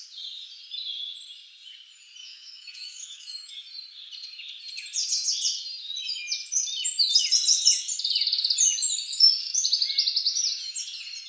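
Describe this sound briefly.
Many small birds chirping and twittering in a dense chorus of short, quick, high calls and trills, swelling and fading in waves.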